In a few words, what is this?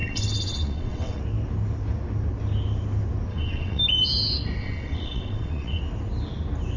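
bird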